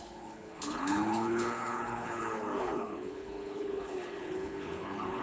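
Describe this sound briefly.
Cattle mooing: three long calls one after another, the first steady.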